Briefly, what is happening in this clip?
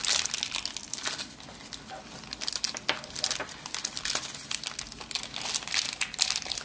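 A small clear plastic bag crinkling as it is handled and opened, a continuous run of quick crackles.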